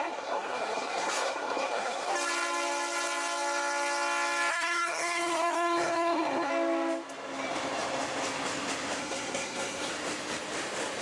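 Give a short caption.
Norfolk Southern diesel freight locomotive sounding its air horn chord in a series of long blasts as it closes in and passes.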